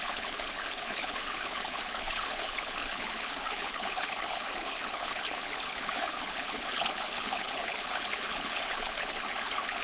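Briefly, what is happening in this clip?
Home aquarium water bubbling and trickling steadily, with faint ticks, from the air bubbles rising through the tank and the filter's water flow.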